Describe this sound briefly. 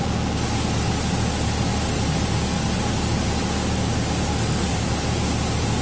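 A 2012 Gillig Low Floor transit bus standing with its engine idling, heard inside the cabin: a steady low hum under an even hiss that does not change.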